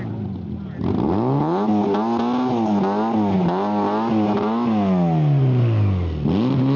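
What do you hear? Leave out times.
Race car engines at full effort on a hillclimb.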